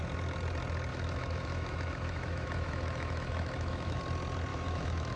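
An engine-driven wheat thresher running steadily at working speed. It makes a loud, even drone with a low engine hum and a steady whine over it.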